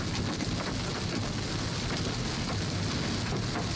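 Heavy rain and hail pelting a car's windshield and roof, heard from inside the moving car as a loud, steady patter with many sharp ticks of impacts.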